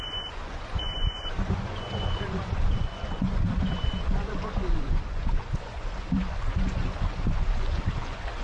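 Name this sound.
electrofisher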